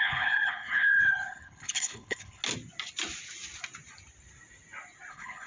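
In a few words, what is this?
rooster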